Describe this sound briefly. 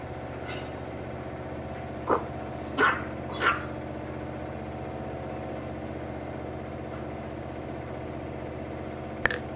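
Dog barking in short sharp barks.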